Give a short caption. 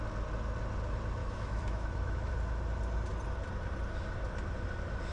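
Volvo semi truck's diesel engine running steadily.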